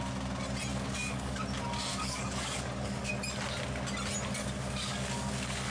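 Picursa forestry mulcher head on a hydraulic tracked carrier grinding brush: the carrier's engine runs at a steady drone under load, with scattered sharp cracks and ticks of wood and debris hitting the spinning rotor.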